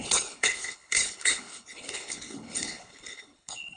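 Metal spoon clinking and scraping inside a glass jar while scooping from it: four sharp clinks in the first second and a half, then lighter taps and scraping, and a short ringing clink near the end.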